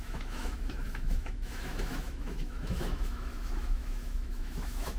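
Indoor shop ambience: a steady low rumble with scattered small knocks and clicks throughout.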